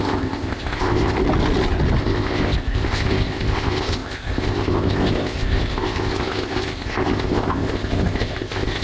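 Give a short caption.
Mountain bike descending a rough dirt trail at speed, heard from a chest-mounted camera: a steady rush of wind on the microphone over the rumble of tyres on dirt and frequent knocks and rattles from the bike over bumps.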